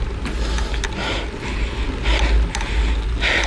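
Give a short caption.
Wind buffeting the microphone of a camera moving along a concrete road, with a steady low rumble, a hiss that swells and fades, and scattered sharp clicks.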